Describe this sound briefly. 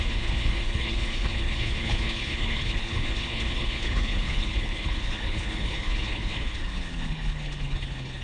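Ultralight aircraft engine and propeller running at low power while taxiing.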